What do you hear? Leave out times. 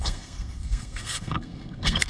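Handling noise on a fishing kayak: irregular knocks, clicks and scrapes as a baitcasting rod and reel are picked up and handled, over a steady low rumble.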